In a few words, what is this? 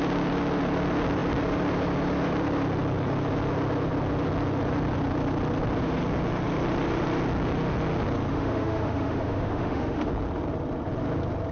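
motorcycle engine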